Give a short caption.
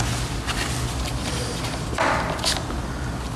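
Dry pastel sticks rubbing and scratching across drawing paper in many short, faint strokes, with a few sharper taps.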